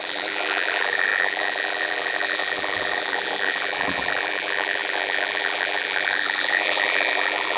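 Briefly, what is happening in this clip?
Electric dog grooming clippers running steadily as they shave down a standard poodle's coat, a constant high-pitched whine over a buzzing hiss.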